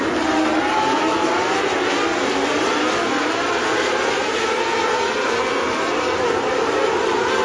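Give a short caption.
Several midget race cars running on a dirt oval, heard from beside the track as overlapping engine notes that waver in pitch.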